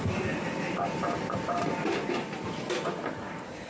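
A thump, then scattered light knocks and brief clinks over a steady hum, the sound of objects being handled in a back-of-restaurant area.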